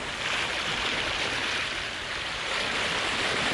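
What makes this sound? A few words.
ocean waves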